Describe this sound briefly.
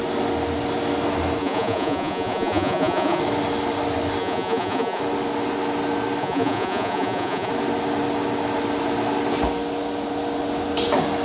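Castaly PRO 510 CNC router running, its spindle motor giving a steady whine over a noisy rush.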